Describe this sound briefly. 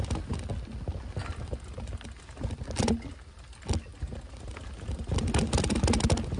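Trek Marlin 6 hardtail mountain bike rattling and knocking as it rides over the trail, with wind rumbling on the microphone.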